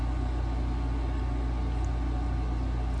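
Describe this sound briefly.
A steady low hum throughout.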